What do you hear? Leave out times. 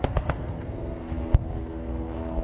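Distant battle reenactment ambience: propeller aircraft engines droning overhead, with scattered sharp cracks of gunfire and thumps of explosions.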